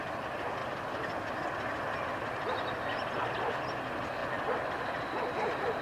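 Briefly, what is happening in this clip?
Electroputere LDE2100 (060-DA) diesel-electric locomotive approaching under full power, its Sulzer diesel engine giving a steady, distant running noise.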